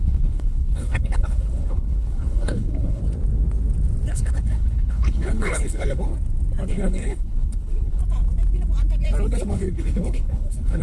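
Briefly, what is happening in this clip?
A car driving, heard from inside the cabin: a steady low rumble of engine and tyres on a concrete road, with people talking at times over it.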